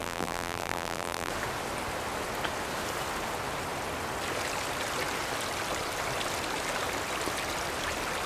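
Steady light rain, an even wash of sound with scattered single drops ticking.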